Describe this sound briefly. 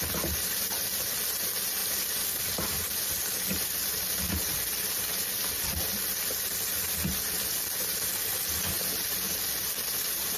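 Sliced chorizo sausage sizzling steadily in a stainless steel pan, with a few short pops.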